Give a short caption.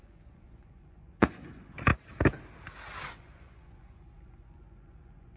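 Aerial fireworks bursting overhead.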